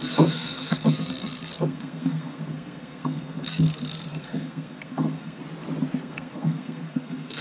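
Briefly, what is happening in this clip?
Water lapping and knocking against a plastic fishing kayak's hull, with three short bursts of high buzzing from the fishing reel's drag as the hooked fish pulls line.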